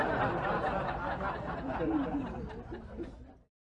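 A group laughing and chattering. It thins out, drops away about three and a half seconds in, and starts again just at the end.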